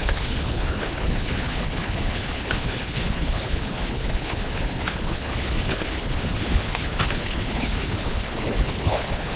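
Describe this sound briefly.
Steady rainforest insect chorus: two continuous high-pitched drones that hold unchanged throughout, with a few faint scattered ticks and rustles.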